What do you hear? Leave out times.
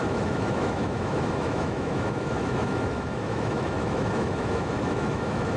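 Steady cabin noise in a Cessna Citation Encore jet's cockpit: the rush of airflow and turbofan engine noise, with a faint steady whine.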